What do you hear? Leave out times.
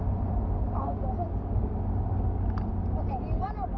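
BMW M Roadster's straight-six engine running at a steady cruise, with road and wind noise coming into the open cabin.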